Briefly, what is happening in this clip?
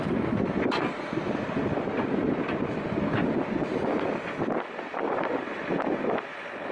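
ACE backhoe loader's diesel engine running under load as the backhoe arm lifts and curls its bucket, with scattered knocks and clanks.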